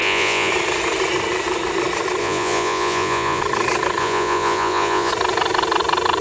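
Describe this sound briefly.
Electric motors and geared drivetrains of radio-controlled scale crawler trucks whining steadily as they crawl past over a dirt trail.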